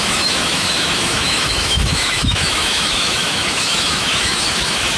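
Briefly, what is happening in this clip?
A large flock of common grackles calling together, a dense, steady chatter of many small squeaky chirps.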